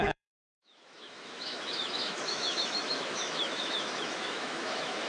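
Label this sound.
birds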